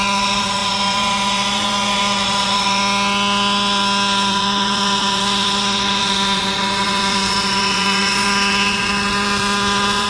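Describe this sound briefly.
Gas-engined JR Ergo radio-controlled helicopter with a B&H Hanson exhaust, running steadily with its rotor turning.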